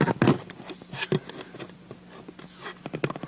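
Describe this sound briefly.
Handling noise on a phone microphone.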